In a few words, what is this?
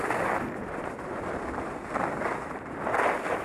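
wind noise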